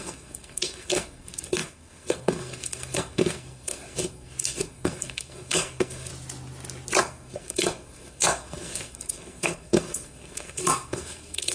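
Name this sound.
slime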